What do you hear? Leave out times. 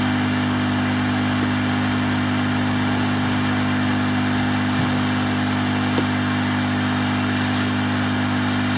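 Hot air rework gun blowing steadily at 50% airflow onto a circuit board to reflow solder paste under surface-mount resistors: an even motor hum under a rushing hiss of air, with two faint ticks.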